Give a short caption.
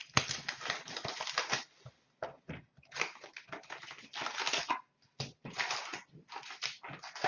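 Upper Deck hockey card box and its card packs being torn open by hand.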